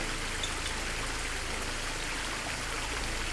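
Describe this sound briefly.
Water running down a small stone-stepped cascade, a steady rushing and splashing.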